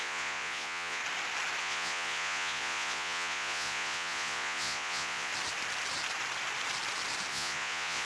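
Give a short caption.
Dense, steady applause from a crowd, starting suddenly and keeping an even level throughout.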